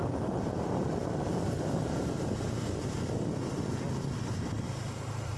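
Wind rushing over the microphone of a moving motorcycle, with the motorcycle's engine running steadily underneath. A steady low engine note comes up in the second half.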